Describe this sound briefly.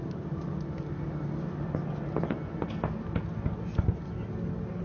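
Distant fireworks display: aerial shells bursting in sharp, irregular bangs, sometimes several close together, over a steady low hum.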